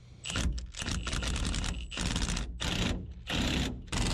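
Cordless impact wrench, driving a socket on a chrome extension, hammering a nut onto a steering-linkage bolt in a series of short stop-and-go bursts, the last running about a second.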